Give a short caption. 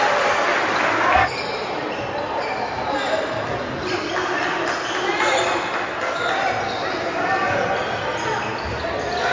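Live basketball game sound in a gym hall: a basketball bouncing on the hardwood court, with the indistinct voices of players and spectators throughout.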